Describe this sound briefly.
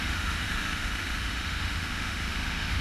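Go-kart engine running at race pace over a heavy low rumble.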